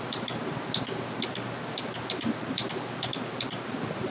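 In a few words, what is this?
computer clicks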